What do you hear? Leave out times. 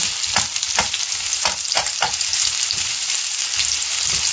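Onion, ginger and garlic sizzling in hot oil in a non-stick frying pan as they are sautéed and stirred with a wooden spatula.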